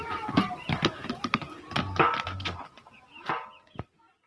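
Irregular light knocks and scuffs as a young calf moves and hops about on its tether, ending with one sharp click about four seconds in.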